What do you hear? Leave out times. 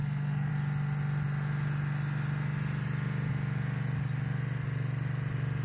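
Freshly rebuilt Ford 428 Cobra Jet big-block V8 running steadily on an engine run stand during its running-in, exhausting through headers and a pair of mufflers. The engine speed holds constant, with no revving.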